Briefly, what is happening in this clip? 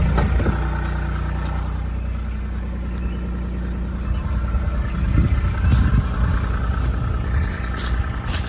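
Vehicle engine running steadily at low revs.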